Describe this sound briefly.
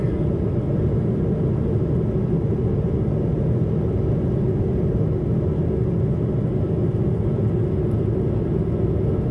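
Steady aircraft cabin drone in flight: engine and air noise, loud and unchanging.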